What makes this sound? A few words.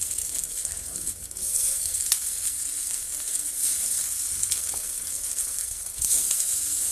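frying food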